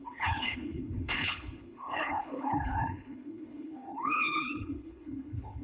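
Young parakeet babbling: a few short harsh squawks and chattering calls, then a rising whistled call about four seconds in, the kind of sound a baby parrot makes as it starts learning to talk. A steady low hum runs underneath.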